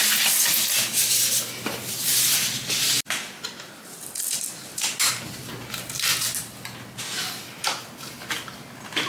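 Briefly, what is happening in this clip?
Close-up handling sounds of small objects: a string of clicks, taps and rustles, several short clips cut together.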